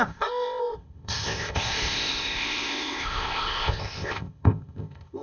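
Power drill boring through a wooden boat bulkhead, cutting steadily for about three seconds. Short whines of the drill spinning up and down come just before the cut and near the end.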